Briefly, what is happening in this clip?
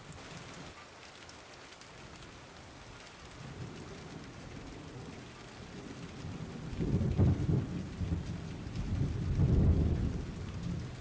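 Steady rain falling.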